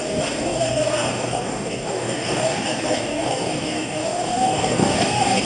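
Indistinct chatter of many voices echoing in a large sports hall, with a couple of light thumps near the end.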